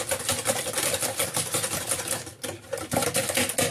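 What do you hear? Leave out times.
Wire whisk beating eggs in a plastic bowl: fast, even clicking of the wires against the bowl.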